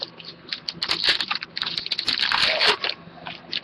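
Foil trading-card pack wrapper being torn open and crinkled by hand, a quick run of crackling tears from about a second in to about three seconds in.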